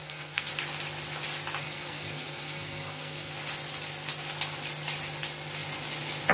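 Potato and bitter gourd pieces sizzling in hot mustard oil in a wok, with scattered fine crackles over a steady low hum. Two sharp knocks near the end.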